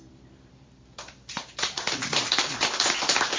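A piano's final chord dying away, then after about a second and a half of near stillness a few hand claps start and quickly swell into steady audience applause.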